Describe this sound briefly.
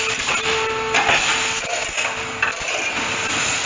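Olimpia Chiodatrici T30 pallet nailing machine running: a steady mechanical hum with a few sharp knocks and clatter of wood.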